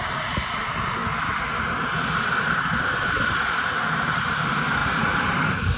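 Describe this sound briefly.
Medical helicopter running on the ground: a steady high turbine whine over the low flutter of the turning rotor.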